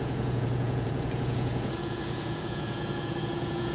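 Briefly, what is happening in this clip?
Engine running steadily with a low hum and a steady higher tone.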